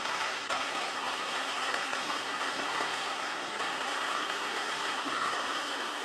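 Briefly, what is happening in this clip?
Handheld heat gun blowing steadily: an even rush of hot air with a faint motor whine. It is drying freshly sprayed satin black paint on a plastic part.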